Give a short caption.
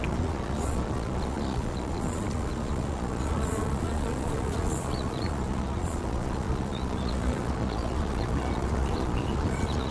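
Lakeside outdoor ambience: a steady wash of water and wind noise with insects buzzing.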